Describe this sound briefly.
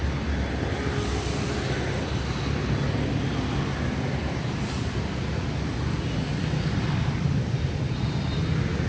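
Steady busy road traffic: passing cars, auto-rickshaws and two-wheelers, their engines and tyres making a continuous hum.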